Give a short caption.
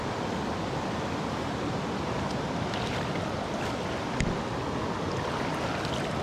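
Fast river current rushing steadily around the wading angler.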